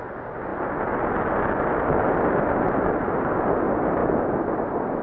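Steady, dull rushing noise with no distinct events in it, swelling a little from about half a second in and easing near the end.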